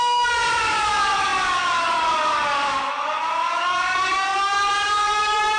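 Loud siren. A steady held tone switches about half a second in to a wail that falls in pitch for about two and a half seconds, then climbs slowly back up.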